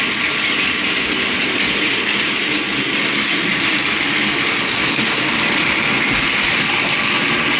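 HO scale model trains running on the track, a Burlington Northern GP20 locomotive with freight cars and a passenger train. There is a steady rolling whir with faint clicks from wheels over the rails, a little louder about five and a half seconds in as the passenger cars pass close.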